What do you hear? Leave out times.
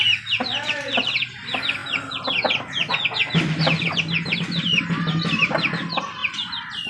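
Aseel chickens clucking, with a chick's rapid, high peeping running through most of it.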